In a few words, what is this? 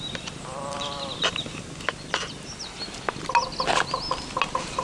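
knocks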